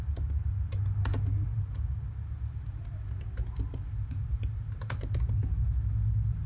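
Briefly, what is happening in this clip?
Typing on a computer keyboard.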